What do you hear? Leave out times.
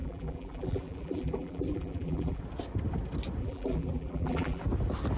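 Work boots walking across a wooden flatbed trailer deck: irregular knocks and scuffs over a low wind rumble on the microphone.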